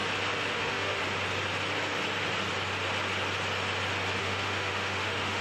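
Corn stalk silage baler running steadily: a loud, even machine noise over a low, constant hum.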